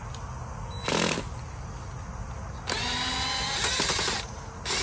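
Cordless drill driving screws into wood, run in short bursts: a brief, loud burst about a second in, then a longer run of the motor from about three seconds in, and another short burst near the end.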